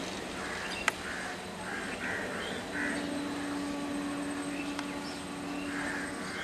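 Crows cawing again and again, with a steady low hum from about two and a half seconds in to near the end, and one sharp click about half a second in.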